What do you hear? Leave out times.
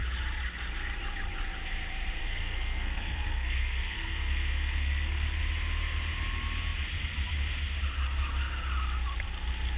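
Rental go-kart engine running at racing speed, heard onboard. Its pitch drops and climbs again several times as it slows for corners and accelerates down the straights. A steady rush of wind noise on the microphone runs under it.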